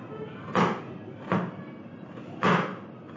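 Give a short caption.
Kitchen knife slicing a bitter gourd into thin rounds on a plastic cutting board.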